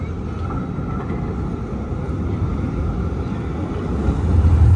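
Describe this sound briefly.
Trams running on street track, with a steady low rumble.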